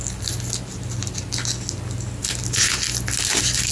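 Small plastic mailing pouch crinkling and tearing as it is opened. It is faint at first, with sharp crackles in the second half.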